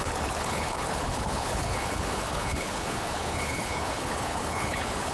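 Lager beer pouring slowly from a glass bottle into a glass mug, a faint, steady trickle and fizz of foam, with wind rumbling on the microphone.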